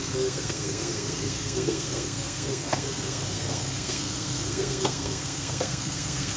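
Chicken strips frying in hot oil in a grill pan: a steady sizzle, with a few small pops of spattering oil.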